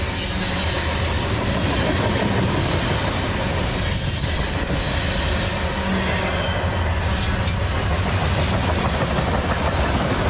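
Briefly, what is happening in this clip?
Freight cars of a CSX manifest train rolling past at close range: a steady rumble and clatter of steel wheels on the rails, with high-pitched wheel squeal coming and going.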